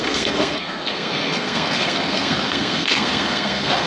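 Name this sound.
outdoor ambience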